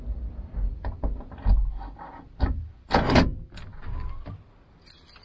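Keys jangling, then the clicks and knocks of a lock and latch as a fiberglass truck-canopy's rear glass hatch is unlocked and opened, with the loudest clatter a little past two and a half seconds in and a short high rattle near the end.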